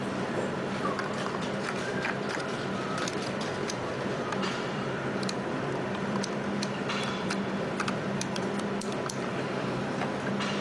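Scattered small plastic clicks and taps as an SD card is pushed into a camcorder's card slot and the slot's plastic cover is snapped shut, over a steady hiss with a faint low hum.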